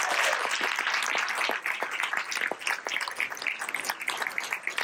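Audience applauding, the clapping thinning out to scattered separate claps toward the end.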